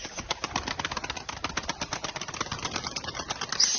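Domestic pigeons taking off from a loft, their wings flapping and clapping in a fast rattle of clicks, with a short hiss about three and a half seconds in.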